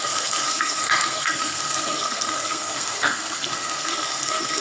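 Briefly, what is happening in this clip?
Spiced onion, chilli and capsicum masala sizzling and bubbling steadily in oil and a little water in a kadhai.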